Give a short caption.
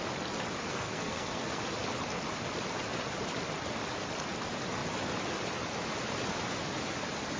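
River water rushing over rocks: a steady, even noise.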